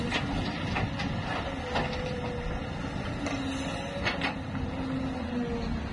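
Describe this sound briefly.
Caterpillar 320C hydraulic excavator working, its diesel engine running steadily under load with a faint whine that rises and falls as the hydraulics work. Occasional sharp knocks as dirt and rocks drop into the dump truck's steel bed.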